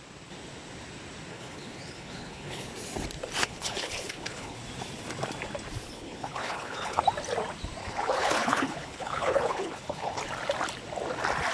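Someone wading through a shallow stream, with irregular splashes and sloshing footsteps that get louder and busier about halfway through.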